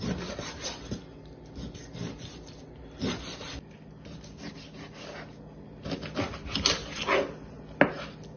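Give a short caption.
Kitchen knife sawing crosswise through a skinned barracuda and its backbone, cutting it into bone-in steaks.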